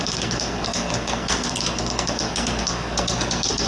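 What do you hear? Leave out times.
Continuous fast typing on a Kinesis Freestyle Edge split mechanical keyboard: a dense run of key clicks and clacks.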